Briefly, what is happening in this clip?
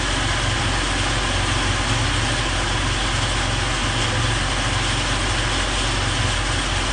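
Engine of a high-pressure drain jetting machine running steadily at a constant speed, with an even rushing noise over it.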